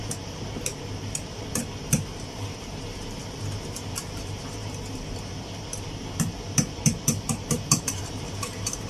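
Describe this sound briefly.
Wire balloon whisk beating eggs, yogurt, oil and sugar in a glass bowl: quick runs of light ticking and clinking as the wires strike the glass.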